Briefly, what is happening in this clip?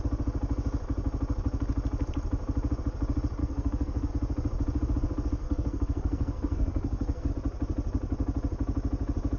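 Motorcycle engine idling steadily at an even pitch.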